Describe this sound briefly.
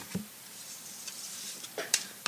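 1991-92 Upper Deck basketball trading cards being handled.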